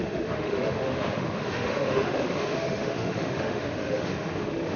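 Pool water splashing and lapping close to the microphone as a swimmer swims away with arm strokes, a steady wash of water noise.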